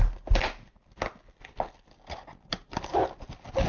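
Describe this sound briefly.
Trading-card packaging being torn open and crinkled by hand, with scattered thunks and clicks of things handled on a table.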